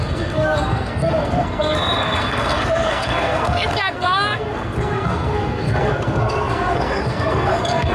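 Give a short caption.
Basketball game on a hardwood gym court: the ball dribbling and bouncing, with short high sneaker squeaks now and then over the steady chatter and shouts of players and spectators.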